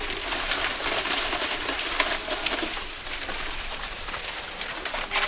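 A large bundle of dry stalks for fuel rustling and crackling as it is carried up close. The sound is a dense, scratchy crackle of many small snaps.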